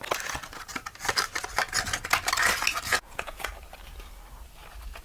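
Corrugated cardboard box being handled and its flaps opened: a quick run of crisp scrapes and taps for about three seconds, then quieter rustling.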